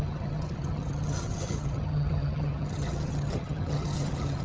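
Earthenware clay 3D printer running while it extrudes a layer: a steady low hum with faint higher whirring now and then as the machine moves.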